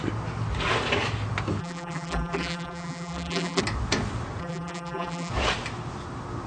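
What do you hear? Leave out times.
Wrench working the belt tensioner and the serpentine belt being worked off the alternator pulley of a Honda Civic 1.8L: scattered metal clicks, knocks and short scrapes at irregular moments as the tension is released.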